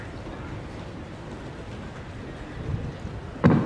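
Steady outdoor background noise with a short, faint call at the start, and a sudden loud thump near the end that is the loudest sound.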